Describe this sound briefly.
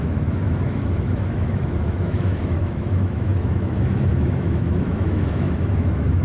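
A car driving along a city road, heard from inside the cabin: a steady low rumble of engine and tyre noise.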